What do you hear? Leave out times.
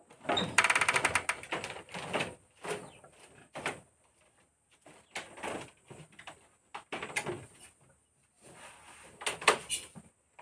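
Irregular clatter and knocks of a metal pot and plastic containers being handled, in short separate bursts with gaps between.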